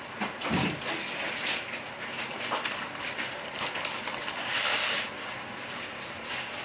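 Scattered knocks and clicks of things being handled off camera in a kitchen, with a low thump about half a second in and a short hiss about four and a half seconds in.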